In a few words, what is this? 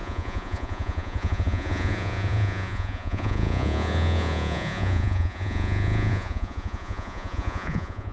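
motorcycle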